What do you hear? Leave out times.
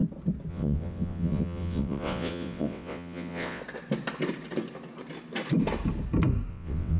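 Irregular metallic clicks and knocks of tongue-and-groove pliers gripping and turning a nut as a kitchen faucet's braided supply line is unscrewed from its copper riser.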